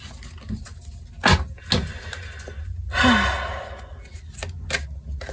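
Two sharp taps about half a second apart, then a person sighing with a short breathy exhale that falls away into the voice, with a few faint clicks.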